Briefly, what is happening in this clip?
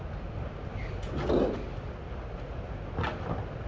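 Workshop handling noises.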